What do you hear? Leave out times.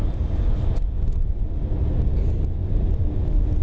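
Steady running noise heard from inside a moving electric train: a low rumble of wheels on the track with a constant hum.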